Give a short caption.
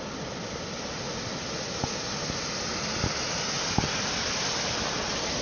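Pickup truck driving through flood water over the road, its tyres throwing up spray: a splashing water hiss that swells as the truck comes near and passes.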